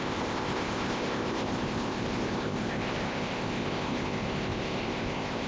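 Cave waterfall and stream: a large volume of water cascading and rushing over rock inside a cave, a loud steady noise with no break.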